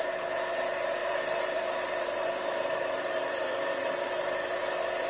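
Electric motor of a homemade rail-riding grinding jig running at a steady speed and spinning its abrasive disc: a steady hum with a whine.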